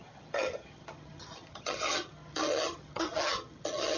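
Metal utensil scraping food out of an enamel cooking pot onto a plate: a sharp clink about half a second in, then several short scrapes with a slight ringing of the pot.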